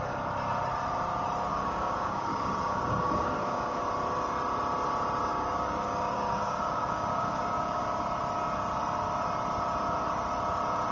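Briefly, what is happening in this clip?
Small air compressor running steadily, pumping up Firestone air-spring bags to level a pickup's rear under a heavy trailer tongue weight.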